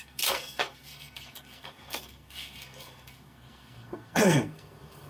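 Short rustles and clicks from the bundled wiring harness being handled, then a man coughs once, loudly, about four and a half seconds in.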